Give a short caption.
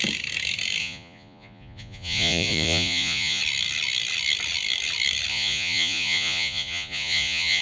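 Small Daido tegek reel being cranked by hand, its ratchet clicking rapidly.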